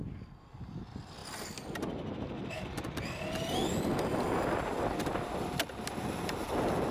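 Tamiya TA-05 IFS RC car's 540 electric motor whining, rising in pitch as the car accelerates, over a loud rumble of tyres and chassis on the rough court surface heard from the on-board camera. A quick run of clicks comes near the end.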